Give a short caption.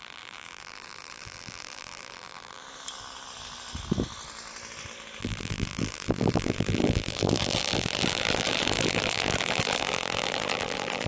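Small glow engine of a Kyosho Calmato .40 trainer RC airplane: first a faint, distant whine that dips and rises in pitch as the plane comes in low.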